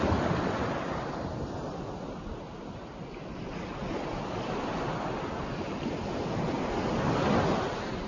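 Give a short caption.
Small waves breaking and washing up a sandy beach.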